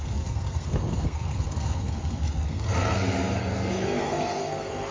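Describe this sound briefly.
Two drag cars rumble heavily at the starting line.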